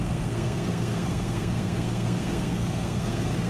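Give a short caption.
Cessna 172SP's four-cylinder Lycoming engine and propeller giving a steady drone inside the cabin, at reduced power with the first notch of flaps in for the pattern descent.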